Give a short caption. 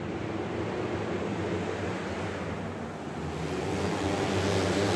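A pack of outlaw karts racing, many small engines running at high revs together.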